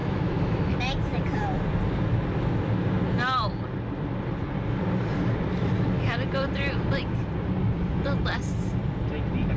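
Road and engine noise inside the cabin of a moving car: a loud, steady low rumble.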